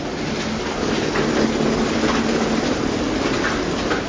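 Steady rushing background noise with a low hum underneath, with no clear single event standing out.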